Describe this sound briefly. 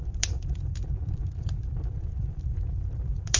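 Wood fire in a fireplace crackling, with irregular sharp pops over a steady low rumble.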